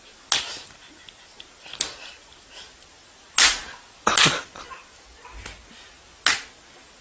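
Open-hand slaps to the face, traded playfully between a man and a small child: five sharp smacks at uneven gaps of one to two seconds, the loudest pair close together about three and a half seconds in.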